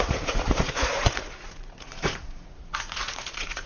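Clear plastic packaging crinkling and crackling as it is handled, with a few soft thumps early on and a brief lull about two and a half seconds in.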